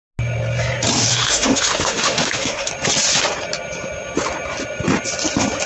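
Origami paper being folded and creased by hand on a wooden tabletop: crinkly rustles of the sheet with short taps and clicks as fingers press the fold flat. It starts about half a second in.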